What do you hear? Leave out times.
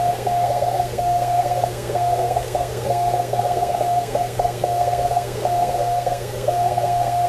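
Morse code (CW) from another station received on an Icom IC-7300 in the 40 m band: a single tone keyed in dots and dashes at about 20 words per minute, over band hiss narrowed by the radio's 500 Hz filter, with a steady low hum underneath.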